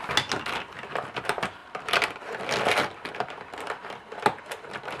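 Handling of plastic Copic alcohol markers on a sticker sheet and cutting mat: irregular rustling and scraping strokes with a few sharp clicks as a marker is set down and another picked up.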